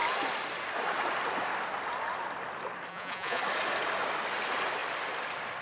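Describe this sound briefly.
Small waves washing in and out over a rocky pebble beach.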